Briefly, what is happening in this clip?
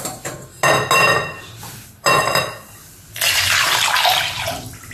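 Metal wire whisk in a glass bowl: a few ringing clinks against the glass early on.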